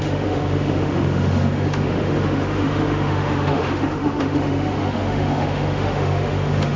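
A vehicle engine running steadily, a continuous low hum.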